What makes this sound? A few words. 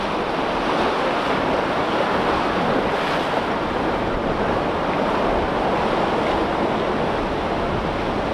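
ocean waves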